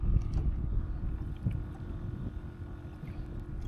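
Wind rumbling and buffeting on the microphone aboard a fishing kayak, with a faint steady hum beneath.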